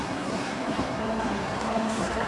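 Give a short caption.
Canadian Pacific diesel locomotive running with a steady drone, mixed with road traffic as a car passes close and grows louder.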